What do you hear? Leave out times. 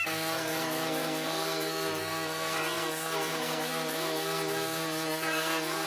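Derbi 50 cc two-stroke moped engine revved at full throttle.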